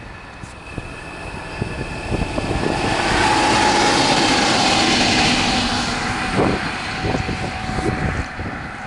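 DB class 294 diesel-hydraulic shunting locomotive running light past, growing louder to a peak about three and a half to four and a half seconds in, then fading as it moves away.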